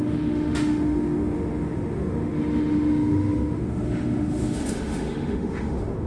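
Indoor room tone: a steady low rumble with a constant hum, and a few faint clicks.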